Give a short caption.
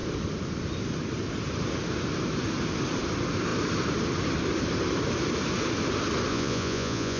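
Sea surf breaking on the shore.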